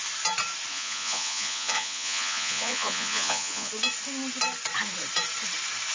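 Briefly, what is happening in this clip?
Metal ladle stirring and scraping sliced potatoes and greens in a black iron pan while they sizzle over a wood fire.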